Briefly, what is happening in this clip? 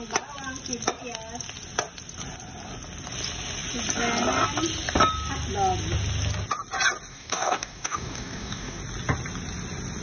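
Chopped garlic and onion sizzling in hot oil in a wok, stirred with a spatula that scrapes and clicks against the metal pan. There is a steady frying hiss throughout, with many short scrapes and taps.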